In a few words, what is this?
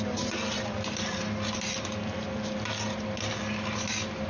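spoon stirring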